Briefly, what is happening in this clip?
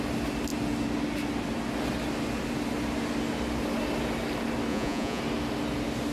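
Steady machine hum: a low rumble with two constant humming tones that do not change.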